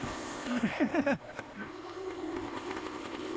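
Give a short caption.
Nerf blaster flywheel motors spinning with a steady whine.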